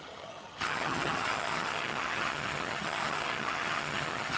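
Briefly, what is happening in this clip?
A faint steady background.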